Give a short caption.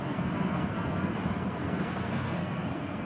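Steady city street traffic noise, the hum of passing vehicles.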